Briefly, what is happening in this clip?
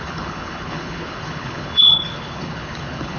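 Mussel shells and foil handled by hand, giving a few faint scattered clicks.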